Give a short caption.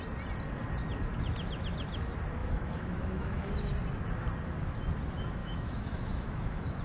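Small songbirds calling.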